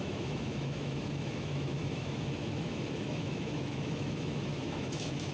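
Steady hum and rush of air from a running motor-driven blower, with a few light clicks near the end.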